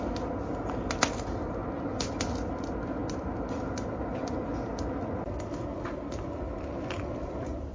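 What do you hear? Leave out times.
Charcoal forge fire burning under a steady rush of air, crackling and popping throughout.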